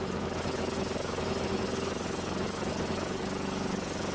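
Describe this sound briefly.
Craftsman lawnmower's Tecumseh engine running steadily at a constant speed, its carburetor freshly cleaned out.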